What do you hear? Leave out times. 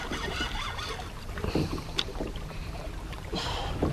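Sea water lapping and splashing against the hull of a small fishing boat, over a steady low rumble, with a few short knocks scattered through.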